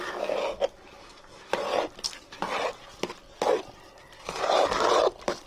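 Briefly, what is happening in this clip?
Metal spoon stirring and scraping thick banana puree around a metal pan, in many short, irregular strokes.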